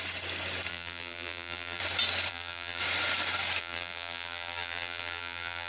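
Crumbed squid rings (calamari) deep-frying in hot oil in a stainless steel saucepan: a steady crackling sizzle, with a single sharp click about two seconds in.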